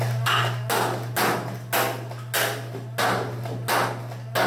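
Nerf Elite HyperFire, a battery-powered flywheel dart blaster, firing foam darts one after another: about eight sharp shots, a little over one a second, over a steady low hum.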